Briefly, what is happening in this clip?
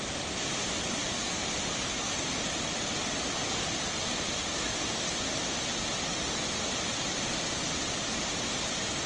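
Small waterfall cascading over rocks: a steady rushing of water.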